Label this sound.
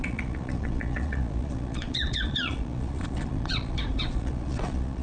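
parrot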